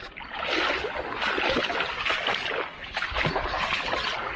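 Irregular splashing and rustling, a rapid string of short sharp noises, as a hooked flathead is lifted out of shallow water and swung onto the bank.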